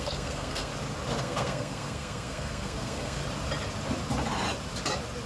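Restaurant kitchen noise: a steady hum with scattered clinks and clatter of dishes and utensils.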